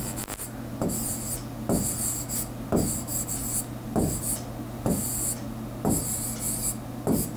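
A stylus tapping and scratching on a tablet screen as a word is handwritten, in short strokes about once a second, over a low steady hum.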